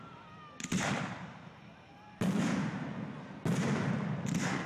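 Aerial firework shells bursting overhead: four loud bangs a second or so apart, each trailing off in a long fading echo.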